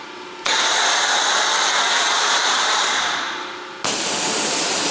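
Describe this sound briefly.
Pressure-washer spray gun with a Mezzo Wash System jetting water at a car panel.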